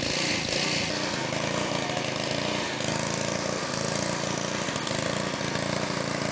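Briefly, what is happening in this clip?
Honda Excell 2600 pressure washer's small single-cylinder four-stroke engine being recoil pull-started on choke. Three pulls fail, it catches on the fourth and runs steadily.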